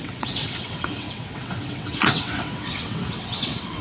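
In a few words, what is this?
kitten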